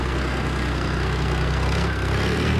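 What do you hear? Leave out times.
A heavy tracked armoured vehicle driving slowly, its diesel engine running with a deep steady drone. Bursts of metallic track clatter and squeak come through at times, and the level changes abruptly a few times.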